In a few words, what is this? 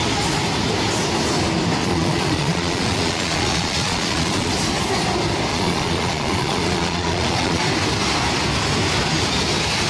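train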